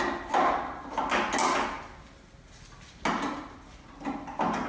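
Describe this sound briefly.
Hand tools and metal parts clanking and scraping against the generator and its strap on a VW Beetle engine.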